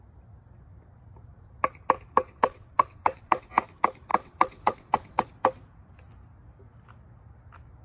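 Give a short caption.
Wooden mallet striking a chisel to hollow out a cedar bowl blank.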